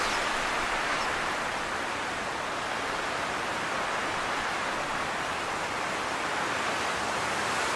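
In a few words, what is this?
noise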